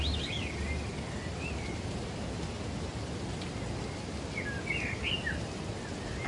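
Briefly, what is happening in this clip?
Steady rush of water, as from a waterfall or rain.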